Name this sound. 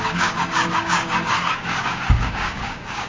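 paintbrush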